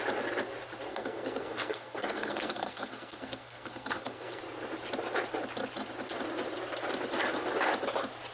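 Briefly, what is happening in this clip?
Irregular rustling with sharp little clicks and scratches as a kitten clambers over carpeted cat-tree and fabric couch cushions, close to the microphone, with some handling noise.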